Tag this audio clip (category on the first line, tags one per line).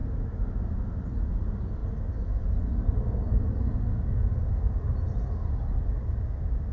Soundscapes > Nature
alice-holt-forest
field-recording
meadow
natural-soundscape
nature
phenological-recording
raspberry-pi
soundscape